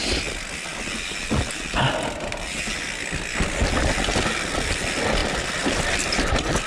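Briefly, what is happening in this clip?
Mountain bike descending a rough trail: the rear freehub ratchet buzzes and the chain and frame clatter over bumps, over a steady low rumble of tyres and wind.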